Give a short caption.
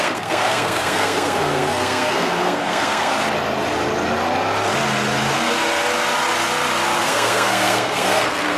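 Monster truck engines revving loudly while racing, the pitch climbing and falling again and again as the trucks accelerate and lift off.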